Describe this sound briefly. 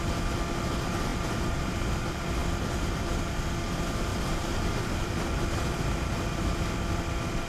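BMW S1000RR's inline-four engine running at road speed under heavy wind rush on the helmet microphone.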